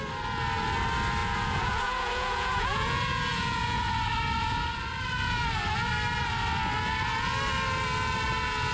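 DJI Mavic Air quadcopter's propellers buzzing in flight: a steady multi-tone whine that dips and recovers in pitch twice as the motors change speed, over a heavy rushing noise.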